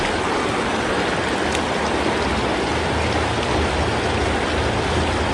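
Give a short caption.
Shallow mountain creek rushing and splashing over rocks, a steady, even rush of water.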